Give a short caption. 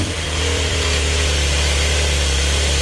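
Car engine being started.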